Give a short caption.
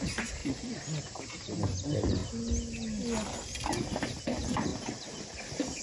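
Outdoor ambience of birds chirping.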